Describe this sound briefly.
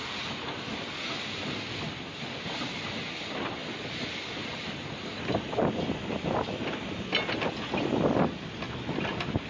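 Heritage railway carriage running along the track, heard from an open window.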